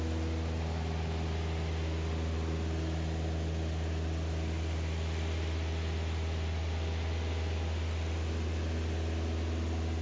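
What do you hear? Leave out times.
Single-engine light plane's piston engine and propeller droning steadily, heard from inside the cabin.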